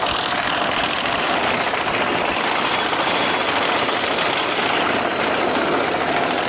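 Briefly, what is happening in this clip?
Horse-drawn sickle-bar mowing machine running steadily, its cutter bar clattering as it cuts through thick, overgrown hay.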